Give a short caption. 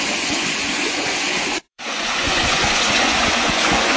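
A shallow rocky stream flowing: a steady rushing of water.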